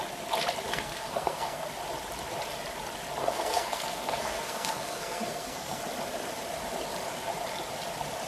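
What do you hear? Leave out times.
Shallow mountain stream rushing and gurgling over rock and moss-covered stones, with small splashes throughout.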